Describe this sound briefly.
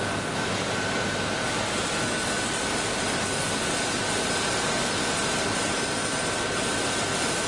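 Plastic film printing machine running steadily, its rollers and drives making a constant dense whir.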